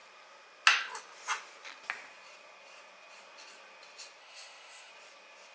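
Small plastic model-car parts handled on a wooden tabletop: one sharp click about half a second in, two lighter clicks over the next second, then a few faint ticks.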